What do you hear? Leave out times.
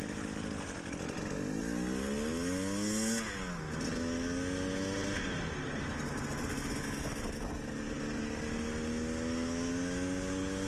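Dirt bike engine being ridden off-road.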